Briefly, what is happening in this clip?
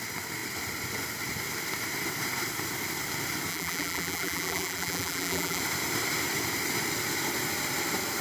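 Bada Peacock fan fountain firework spraying sparks from several nozzles.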